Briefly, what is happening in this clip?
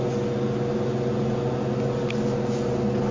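Steady mechanical hum made of several low tones, with faint rustles and a few small clicks as hay is stirred by jaguars moving through it.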